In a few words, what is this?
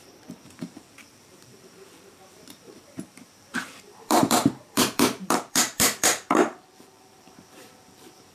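tapping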